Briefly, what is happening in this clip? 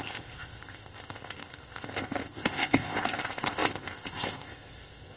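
Hands tucking a dashcam power cable into the gap between the car's headliner and windshield: irregular clicks, taps and rustling of cable against plastic trim.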